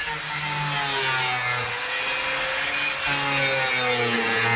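Power tool cutting through sheet steel on a truck cab, running continuously, its pitch dipping and rising as it bites into the metal.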